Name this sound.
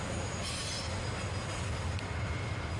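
freight train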